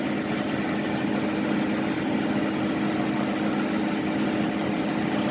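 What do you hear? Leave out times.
Milling machine spindle running with a steady hum while a twist drill cuts a bolt hole through a metal driveshaft flange.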